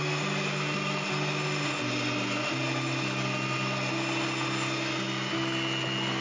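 Electric hand mixer running at a steady speed with a high, even motor whine, its beaters working butter and powdered sugar into dough in a glass bowl.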